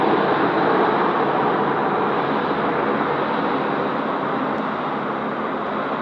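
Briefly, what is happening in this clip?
Two helicopters flying overhead, their rotors and engines making a steady drone that fades slowly as they fly away.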